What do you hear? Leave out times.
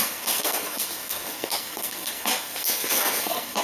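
Cardboard shipping box being cut open with a small blade and its packaging handled: a run of scrapes, small tearing sounds, rustles and knocks.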